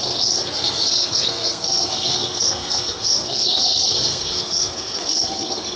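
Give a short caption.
Outdoor ambience of birds calling over an evenly repeating high chirp.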